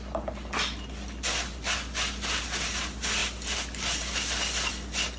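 A spoon stirring and scraping Rice Krispies cereal coated in melted marshmallow in a bowl. There are a few light clicks, then from about a second and a half in a run of short rubbing scrapes at about three a second.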